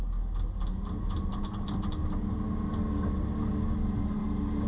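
Excavator's diesel engine running, its note rising about a second in as it takes hydraulic load, with a run of small clicks and scrapes over the following second or so.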